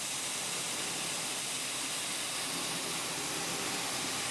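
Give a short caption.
Plastic powder mill (pulverizer) running: a loud, steady rushing machine noise with a low hum underneath.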